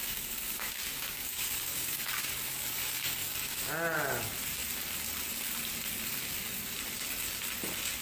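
Choy sum leaves and stems frying in hot pork fat in a wok, a steady sizzle with a few light ticks as pieces drop in.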